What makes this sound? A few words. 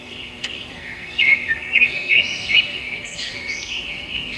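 bird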